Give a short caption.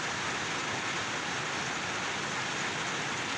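Steady, loud mechanical din of power looms running in a weaving shed, a dense, even clatter with no single beat standing out.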